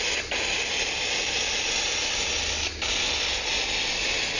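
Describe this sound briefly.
Aerosol spray-paint can hissing steadily as a light misting coat of metallic paint is sprayed from a distance, with four brief breaks where the nozzle is released.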